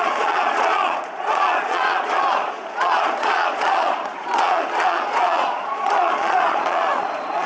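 Football crowd in the stands chanting and shouting together in rhythm, about two shouts a second, celebrating a goal that has put their team ahead.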